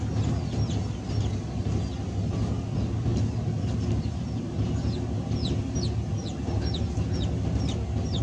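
Birds chirping over and over, many short high calls that each drop quickly in pitch, more of them in the second half, over a steady low rumble.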